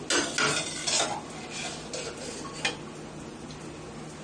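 Metal skimmer clinking against a steel saucepan as blanched broccoli is scooped out of the boiling water: a few sharp clinks in the first second and one more near three seconds in, over a low steady hum.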